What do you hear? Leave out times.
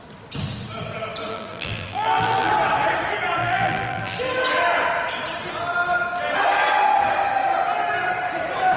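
Live game sound in a gym: a basketball bouncing on the hardwood court amid scattered knocks, while players and coaches call out without clear words, all echoing in the large hall.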